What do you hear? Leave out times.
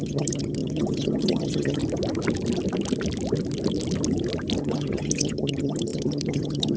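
Underwater water noise: a steady churning, bubbling rumble of moving water with a dense crackle of fine clicks over it.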